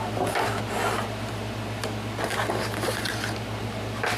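Unboxing handling noises: soft knocks and rustling from a cardboard box, a plastic case and plastic-bagged cables being moved about, with a few sharper clicks, over a steady low hum.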